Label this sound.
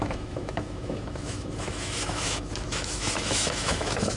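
paper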